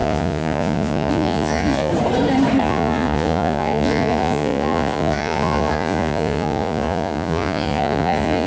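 Indistinct background voices of people talking, over a steady din of background noise.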